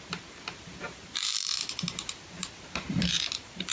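Hot glue gun's trigger squeezed, its feed mechanism ratcheting in a quick run of clicks for about half a second, about one and a half seconds in, with a few lighter clicks and handling sounds around it.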